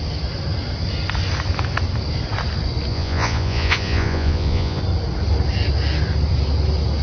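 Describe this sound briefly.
Crickets chirping steadily, with a few scattered footsteps crunching on gravel and a low steady rumble underneath.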